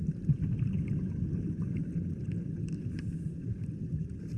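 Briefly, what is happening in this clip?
Muffled, low-pitched water noise from snorkeling in the water, with gurgles and a few sharp knocks.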